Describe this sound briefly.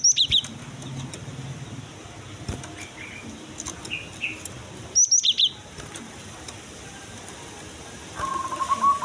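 Caged cinereous tit (gelatik batu) calling.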